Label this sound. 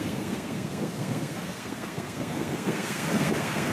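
ocean waves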